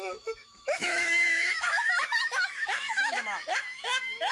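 People laughing, with excited talking mixed in.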